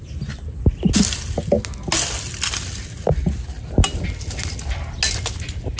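Machete blade striking and cutting a thin wooden stick held in the hand: a series of sharp knocks and cracks, roughly two a second.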